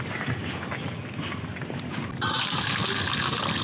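Fish curry poured from an iron kadai into a stainless steel bowl: a sudden splashing pour with sharp metallic ticks starting about two and a half seconds in, after a stretch of faint crackling.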